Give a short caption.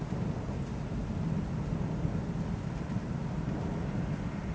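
Thunderstorm: steady rain under rolling thunder.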